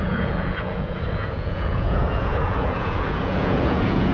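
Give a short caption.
Aircraft engine noise from a military Heritage Flight formation breaking away overhead, heard from the ground.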